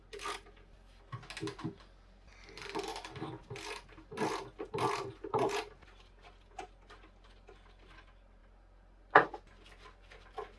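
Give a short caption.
Ratchet wrench clicking in runs of quick, even strokes as a bolt is worked out of a rusted steel hinge block, after scattered scraping and tapping of a metal pick in a screw head.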